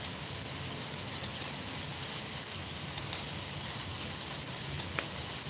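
Computer mouse clicks: four pairs of short, sharp clicks about a second and a half apart, over faint room hiss.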